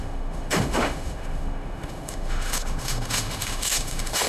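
Trading-card packs and foil wrappers being handled: scattered rustles and light crackles, a couple of louder ones about a second in and near the end.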